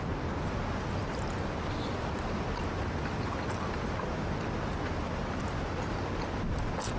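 Wagyu steak sizzling on a hot iron griddle plate over a wood fire: a steady hiss with scattered small crackles and pops, and a couple of louder pops near the end.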